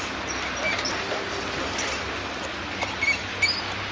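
Steady low vehicle hum with a few short, high squeaks scattered through it.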